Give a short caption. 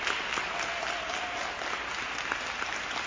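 Audience applauding, many hands clapping at once, slowly dying down.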